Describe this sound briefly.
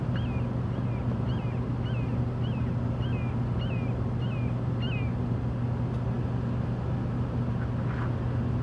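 A steady low mechanical hum.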